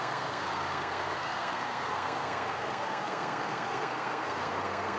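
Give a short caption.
KiHa 150 diesel railcar pulling away under power, its diesel engine running steadily with a low hum under a loud, even rumble.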